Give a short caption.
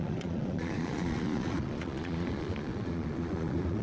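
Wind rumbling on the microphone over surf, a steady low noise, with scattered light clicks of plastic marble-run track pieces being handled and fitted together.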